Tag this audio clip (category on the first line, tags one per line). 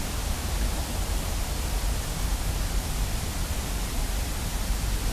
Soundscapes > Nature
phenological-recording
raspberry-pi
weather-data
soundscape
natural-soundscape
modified-soundscape
Dendrophone
alice-holt-forest
field-recording
sound-installation
data-to-sound
nature
artistic-intervention